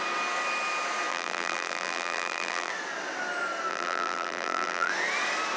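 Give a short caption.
Cecotec Conga Rockstar 10000 Nebula cordless stick vacuum running over a carpet mat: a steady motor whine over the brush noise.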